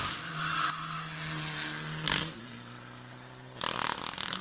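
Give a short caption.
Hillclimb competition cars, among them a Mitsubishi Lancer Evolution, passing flat out one after another: engines revving high and dropping back at each gear change.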